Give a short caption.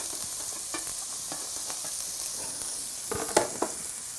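Diced red onions frying in hot vegetable oil with whole cumin seeds in a stainless steel pan: a steady sizzle with scattered light clicks. A wooden spoon starts stirring them in the later part.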